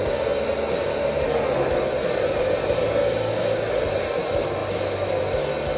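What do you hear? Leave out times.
Gas torch flame burning steadily, its hiss unbroken throughout, as it heats a rusted part held in a vise.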